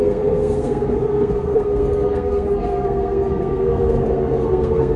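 New Flyer D40LF diesel transit bus with a Cummins ISL engine and ZF Ecomat six-speed automatic running underway, heard from inside the passenger cabin: a steady whine of two close tones that drift slightly in pitch, over a low rumble.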